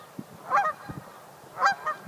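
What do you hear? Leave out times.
Geese honking over and over in single sharp calls: territorial alarm honks at a dog on the shore.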